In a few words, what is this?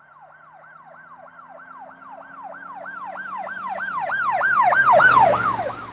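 siren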